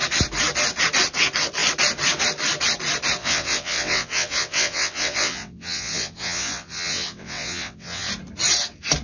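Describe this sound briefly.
Scissors snipping sandpaper.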